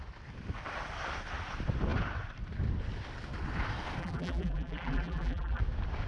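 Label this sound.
skis on snow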